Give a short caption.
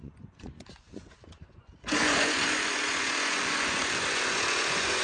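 Cordless jigsaw cutting foil-faced polyurethane insulation board.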